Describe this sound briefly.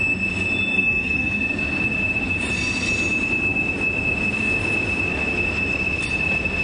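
Freight cars of a slow-moving train, boxcars and tank cars, rolling past with a steady low rumble of wheels on rail. A high steady squeal from the wheels holds through most of it, with shorter squeals coming and going.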